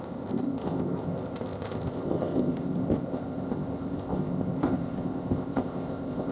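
Train running along the line, heard from inside the driving cab: a steady rumble with a low hum and a few sharp clicks, the loudest about two and a half and four and a half seconds in.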